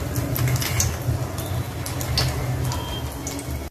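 Vermicelli-coated chicken cutlets deep-frying in hot oil: a faint sizzle with scattered small pops and crackles, over a steady low hum.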